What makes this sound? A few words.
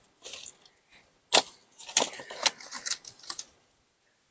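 dry grass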